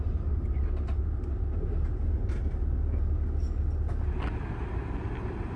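Steady low rumble of bus engines idling at a bus terminal, with a few faint clicks.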